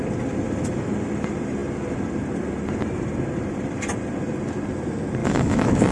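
Engine and road noise heard from inside a vehicle moving slowly over a rough, unfinished village road, with a few faint knocks. The noise grows louder and rougher about five and a half seconds in.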